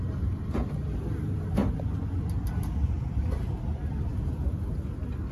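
Steady low street rumble, the kind PANN files under vehicles, with two sharp clicks about a half and one and a half seconds in.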